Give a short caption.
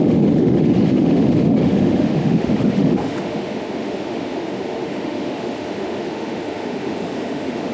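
Sea surf washing on a beach, with gusts of wind buffeting the microphone.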